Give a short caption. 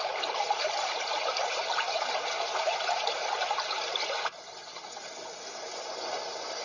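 Sleepbox portable rechargeable white noise machine playing its built-in sounds through its small speaker.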